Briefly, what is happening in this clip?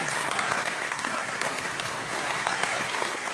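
A crowd applauding, a steady dense clapping that holds at one level throughout.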